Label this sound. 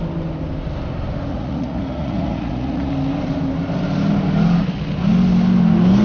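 race car engine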